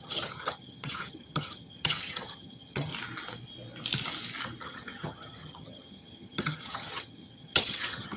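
A spoon stirring pancake batter in a plastic bowl: irregular scrapes and small taps against the bowl, with one sharper knock near the end. The batter is being mixed well to work out the lumps.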